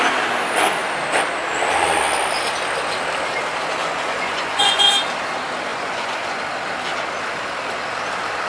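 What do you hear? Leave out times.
Farm tractor engines and harvest traffic passing: a tractor hauling a grain trailer runs past and its noise slowly fades.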